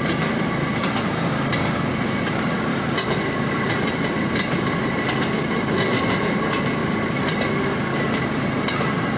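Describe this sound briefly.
Railroad speeder (track motorcar) rolling along the rails: a steady engine and running noise with a faint high whine, broken by irregular sharp clicks and knocks from the wheels on the track.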